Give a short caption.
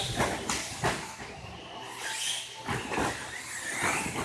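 1/10-scale electric RC short-course trucks (TLR SCTE) racing: motor and drivetrain whine rising and falling in pitch as they accelerate and slow, over tyre noise, with several sharp clicks and knocks.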